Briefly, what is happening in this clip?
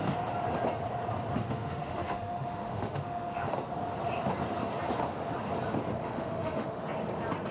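KiHa 40 diesel railcar running, its wheels clacking over rail joints, with a steady whine that slowly falls in pitch.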